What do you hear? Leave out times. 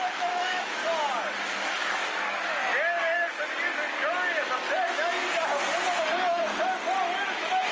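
Several hobby stock race cars' engines racing around a dirt oval, their pitch rising and falling over and over as drivers get on and off the throttle through the turns. The engines of the pack overlap without a break.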